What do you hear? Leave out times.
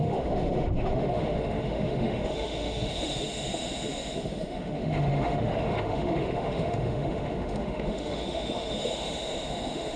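Scuba diver breathing through a regulator underwater, heard from the camera's housing.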